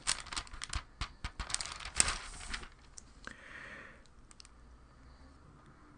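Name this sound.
book pages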